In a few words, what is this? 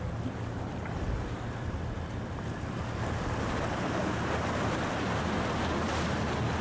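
surf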